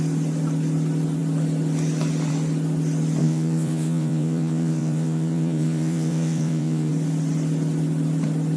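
A steady low hum from a motor or appliance, with faint soft rustling of hands dredging chicken in flour in a steel bowl.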